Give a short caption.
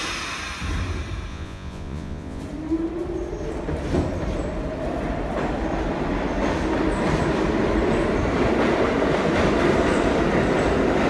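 New York City Subway A train pulling out of the station.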